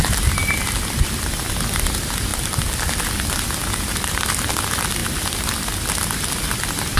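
Wind rumbling on the microphone over the steady rush of a wide river, with scattered light ticks. About half a second before the end a louder hiss comes in suddenly.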